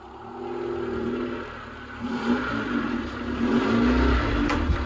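Honda Civic wagon's four-cylinder engine running, revved up and down several times in the second half. There is a sharp click near the end.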